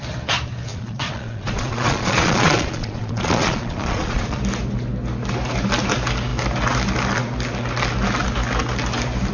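Plastic poly mailer bag crinkling and tearing as it is opened by hand: a dense, irregular crackle, sharpest just before two and a half seconds in. A steady low hum sits underneath.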